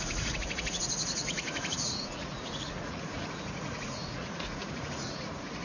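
Insects singing: a fast, evenly pulsing high trill, with a few short high chirps over it later on.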